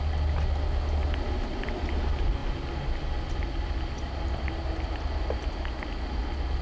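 Outdoor rainy-day ambience: a steady low rumble of wind on the camera microphone, with scattered faint ticks of light rain and a faint steady high tone.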